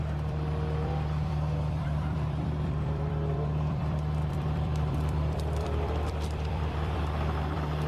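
Kubota KX057-4 mini excavator's diesel engine running steadily under load with a strong low hum while it tears out roots and brush. A few sharp cracks of breaking wood come about halfway through.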